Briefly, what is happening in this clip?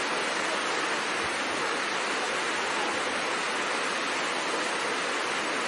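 Waterfall cascading over rocks.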